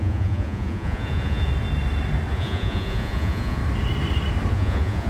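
Steady background street noise: a low rumble of passing traffic.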